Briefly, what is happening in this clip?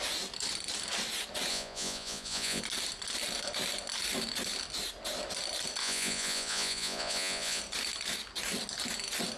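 Spray paint hissing steadily from the nozzle onto a metal smoker cylinder, with a fine crackle.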